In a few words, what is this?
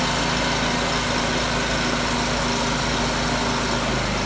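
generator engine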